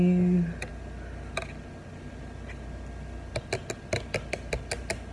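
Light, sharp clicks and taps of small cardboard gift cards being handled. There are a couple of single clicks, then a quick run of about ten over a second and a half near the end.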